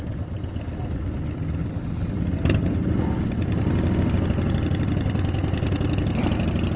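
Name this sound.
motorcycle engine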